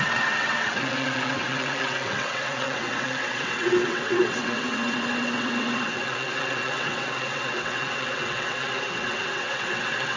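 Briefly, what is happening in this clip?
CNC-converted G0704 benchtop mill drilling a polycarbonate sheet with a 2.5 mm drill bit: the spindle motor runs with a steady whine while the stepper motors drive the axes in short moves, each with its own pitch. A few brief louder spots come as the bit works into the plastic.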